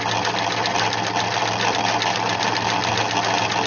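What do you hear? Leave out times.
Singer 107W102 Irish free-motion embroidery machine running steadily at constant speed, satin-stitching an eyelet over its eyelet plate.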